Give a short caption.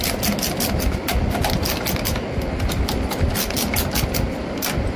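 Hand ratchet clicking in quick runs as the rocker-shaft nuts on an air-cooled VW engine's cylinder head are run down.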